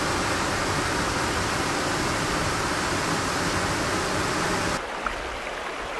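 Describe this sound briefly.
Steady rushing of a mountain river: water pouring over a small waterfall and running over rocks. The sound changes abruptly several times, now fuller with a low rumble, now thinner and hissier.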